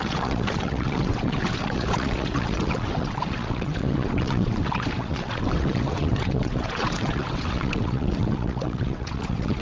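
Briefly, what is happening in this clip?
Strong wind buffeting the microphone over choppy water, with water splashing against the surfski's hull a few times.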